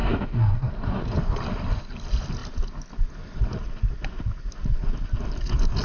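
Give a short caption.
Handline being hauled in hand over hand over a boat's side: repeated knocks and rubbing of hands and line against the gunwale, with wind buffeting the microphone throughout.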